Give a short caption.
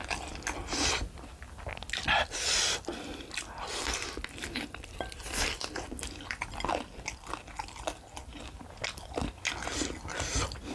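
Close-miked eating sounds of a person chewing and biting mie ayam noodles and fried chicken by hand: irregular mouth clicks and smacks, with a few louder bites.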